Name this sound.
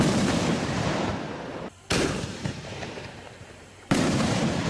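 firework shell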